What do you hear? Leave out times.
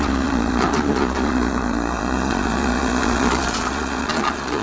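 Caterpillar 312 hydraulic excavator's diesel engine running steadily under load while its bucket digs rocky soil.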